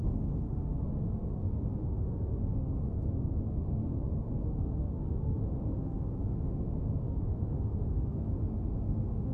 Místo v kopcích nad Zámkem Jezeří, kde jsou údajně rituální paleolotické kameny. Václav Cílek mluví o proměnách krajiny během cesty pro účastníky Na pomezí samoty